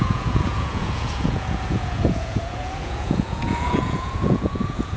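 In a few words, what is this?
siren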